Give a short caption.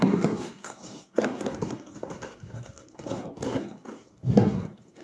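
Cardboard shipping box being torn open and handled by hand: irregular rips, crinkles and scrapes as a boxed product is worked out of it.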